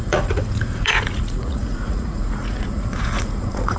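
Small glass tumblers of cola clinked together in a toast: two short sharp knocks, the louder about a second in, followed by soft sipping of the drink.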